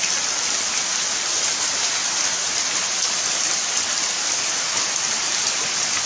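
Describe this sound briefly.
Steady, heavy rain falling on foliage and fields, an even hiss of countless drops with no lull.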